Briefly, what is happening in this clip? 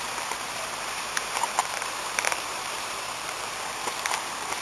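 Heavy rain falling steadily, an even hiss, with a few short sharp ticks now and then.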